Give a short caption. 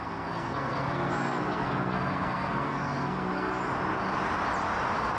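Road traffic on a busy riverside road: a steady rush of passing cars that swells and fades.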